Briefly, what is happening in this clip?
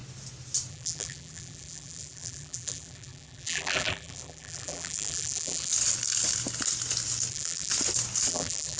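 Plastic wrapping on a box of baseball cards crinkling and tearing as it is opened. A few faint clicks come first.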